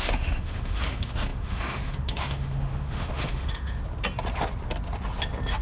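Ratchet wrench on a 19 mm socket clicking in short, irregular runs as it tightens the pressure bolt of a forged ball joint separator, loading the lower ball joint stud before it pops free.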